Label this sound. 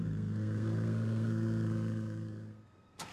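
car engine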